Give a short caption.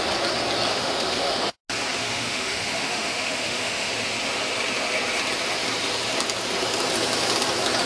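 A live-steam garden-scale locomotive running with a train of passenger cars, giving a steady hiss and running noise of wheels on track.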